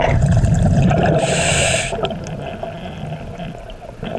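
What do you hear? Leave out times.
Scuba diver breathing through a regulator.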